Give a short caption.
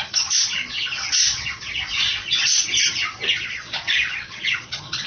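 Budgerigars chattering and warbling without a break: a dense stream of short chirps and squawks.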